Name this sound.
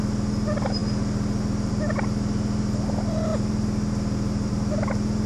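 turkey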